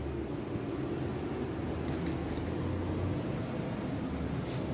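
Steady low mechanical rumble of something running, with a few faint clicks about two seconds in and near the end.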